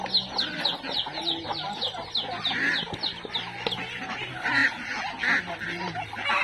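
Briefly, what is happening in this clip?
Free-range chickens clucking.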